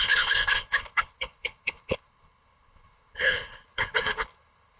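A person laughing close to the microphone: a run of quick laughs that trails off over the first two seconds, then a breathy laugh and a few more short laughs about three and a half seconds in.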